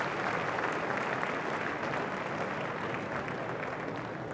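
A large audience applauding, the clapping gradually dying away.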